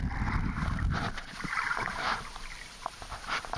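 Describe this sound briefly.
Water moving against a camera held underwater: gurgling and bubbling with many crackling clicks.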